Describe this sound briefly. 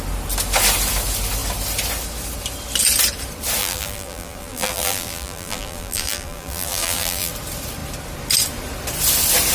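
Ice cubes dropped by hand into tall drinking glasses, clinking against the glass in a dozen or so scattered knocks, with the plastic ice bag rustling. A steady low rumble runs underneath.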